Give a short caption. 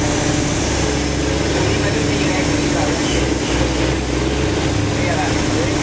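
A boat engine running steadily: a constant low drone with a steady hum that holds the same pitch and level throughout.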